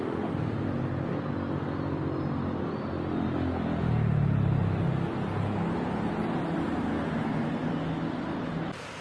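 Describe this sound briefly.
Road traffic with a motor vehicle engine running close by.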